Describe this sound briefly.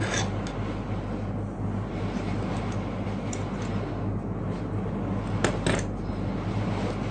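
Plastic model kit parts being handled and pressed together: scattered small plastic clicks.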